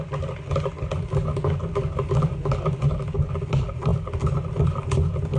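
Wire whisk beating banana cake batter in a plastic tub with quick, even strokes, about three a second, the wires tapping and scraping against the tub. The gritty scrape is the sign of sugar not yet dissolved at the bottom of the batter.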